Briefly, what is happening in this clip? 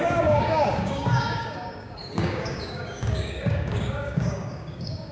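A basketball being dribbled and bouncing on a hardwood gym floor during a game, with players' and spectators' voices echoing in a large hall.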